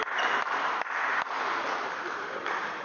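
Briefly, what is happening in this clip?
Spectators applauding and cheering a won point in a table tennis hall.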